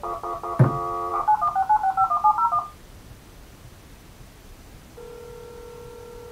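US Robotics Sportster modem dialing through its speaker: a click, then a quick run of touch-tone digits. About two seconds later comes a single ringback tone of about a second and a half, the far line ringing.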